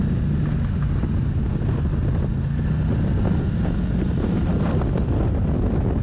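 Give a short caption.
ATV engine running as the quad rides along a dirt trail.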